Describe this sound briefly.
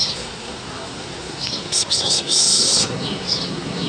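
Small birds chirping: short, high, downward-sliding chirps repeated irregularly throughout.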